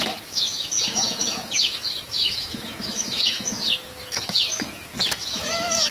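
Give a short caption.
Young caged finches chirping faintly in short high notes, with a few soft flutters and knocks of wings in the cage.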